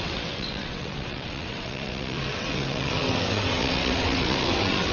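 A motor vehicle engine running steadily, getting louder about three seconds in.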